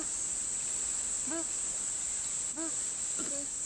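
A steady high insect drone with a short, pitched, arching animal call repeated three times about a second and a half apart. Near the end a quick run of clicks and grunt-like sounds begins.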